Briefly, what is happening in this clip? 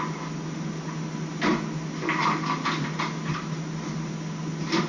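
Kitchen items being handled.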